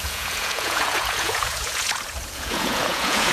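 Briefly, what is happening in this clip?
Small sea waves breaking and washing up over a pebble beach.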